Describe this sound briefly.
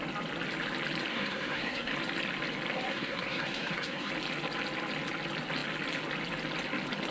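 Potato and eggplant soup bubbling at a boil in a metal pan, with a steady watery hiss.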